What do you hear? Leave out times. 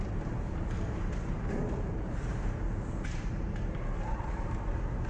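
Ice hockey play right around the goal: skate blades scraping the ice and sticks and puck clacking, over a steady low rink rumble.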